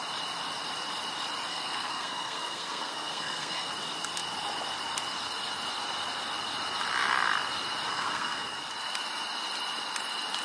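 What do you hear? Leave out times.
Night-time outdoor ambience of crickets trilling steadily, with a few faint crackles from the wood fire.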